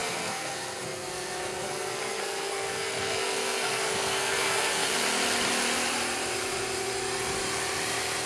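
SJM430 electric RC helicopter in flight: the steady, high whine of its motor and drive mixed with the rush of its spinning rotor. It grows somewhat louder through the middle as the helicopter passes close.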